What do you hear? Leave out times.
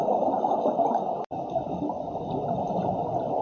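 Underwater sound through a camera's microphone.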